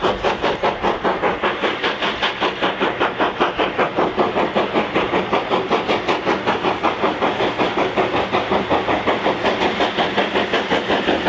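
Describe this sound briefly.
LNER Q6 0-8-0 steam locomotive No. 63395 working hard past at speed, its two-cylinder exhaust beating rapidly and evenly.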